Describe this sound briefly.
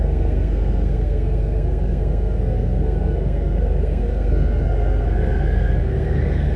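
Rubber-tyred MP05 metro train running through a tunnel, heard from on board: a steady low rumble with a faint motor whine gliding up and down in pitch.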